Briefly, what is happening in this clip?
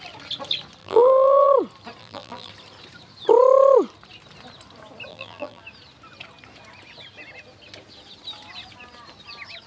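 Chickens and ducklings feeding at a plastic pipe trough: many small clicks of beaks pecking feed, with soft clucks and faint high peeps.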